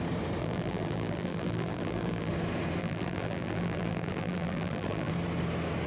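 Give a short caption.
Kubota DC-105X rice combine harvester running under load, its diesel engine and threshing machinery giving a loud, steady drone.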